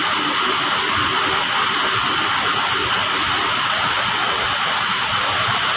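A steady, even hiss that holds at one level, with no knocks, rhythm or voices in it.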